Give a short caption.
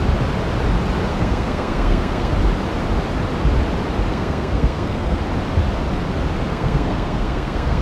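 The glacial Aare river rushing through a narrow limestone gorge: a steady, unbroken noise of fast water, with occasional low thumps.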